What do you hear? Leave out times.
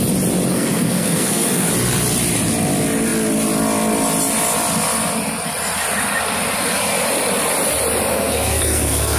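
A steady stream of motorcycles, mostly small automatic scooters with a few sport bikes and the odd car, passing close by one after another. Their engines overlap, each rising and falling in pitch as it goes by.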